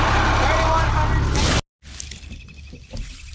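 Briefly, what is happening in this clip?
Outdoor sound in three abrupt cuts.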